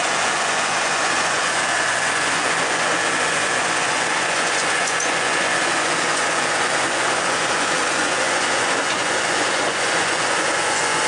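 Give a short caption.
Caterpillar 953 track loader's diesel engine running steadily.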